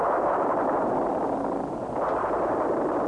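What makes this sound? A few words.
gunfire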